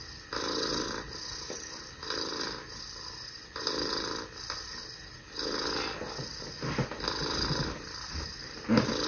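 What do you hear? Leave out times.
A person purring in imitation of a cat.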